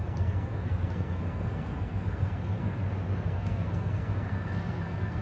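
CSX coal train's diesel locomotives running with a steady low rumble.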